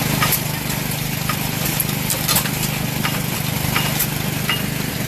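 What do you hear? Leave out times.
Antique stationary gas engine running with its flywheels turning: a steady low hum, with occasional sharp metallic clicks.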